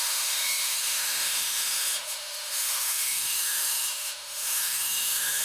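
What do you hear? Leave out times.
Power cutting tool cutting about a quarter inch off the lip of a metal car floor pan so the pan will sit flush.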